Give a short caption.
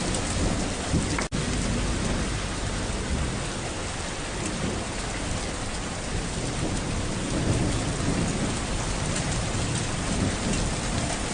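Steady rain falling in a windy storm.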